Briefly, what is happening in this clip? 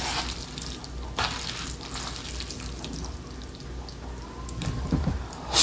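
Metal chopsticks mixing sauce-coated bibim-guksu noodles in a bowl, a soft wet squishing with light clicks.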